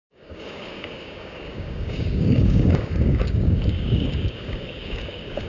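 After about a second of silence, a low rumble of wind and movement on a body-worn camera microphone, swelling to its loudest around the middle, with a few sharp clicks.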